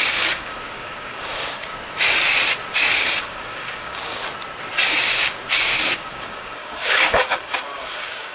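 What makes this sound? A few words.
spray paint can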